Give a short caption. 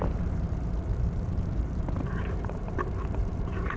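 Outdoor harbour ambience.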